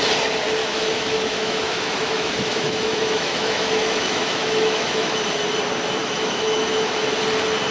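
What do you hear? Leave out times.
Airbus A380's Rolls-Royce Trent 900 turbofan engines spooling up.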